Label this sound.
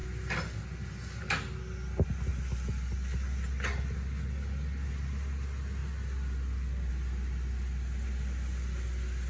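excavator engine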